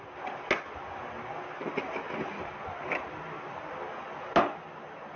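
Dishes and food being handled at a meal: a glass bowl and plate knocking, giving four short sharp clicks, the loudest about three quarters of a second in and just before the end, over steady background noise.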